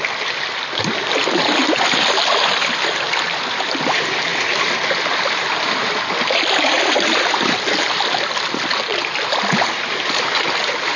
Cap de l'Horta, Alicante, Spain - (11 BI) Waves on rocks
Binaural recording laying down on rocks at Cap de l'Horta.
Recorded with Soundman OKM on Zoom H2n.